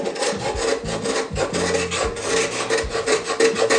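Hand scraper drawn in rapid short strokes, several a second, over the curved face of a carved wooden corbel during final smoothing.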